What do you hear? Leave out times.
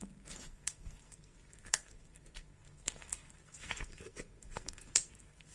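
Thick slime being squeezed, folded and stretched by hand, giving many sticky clicks and pops.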